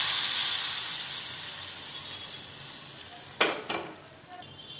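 Hot oil tempering of cumin, garlic, green chillies and asafoetida sizzling as it is poured onto boiled, blended spinach and dill greens. The sizzle is loudest at the start and fades away gradually. A short knock comes about three and a half seconds in.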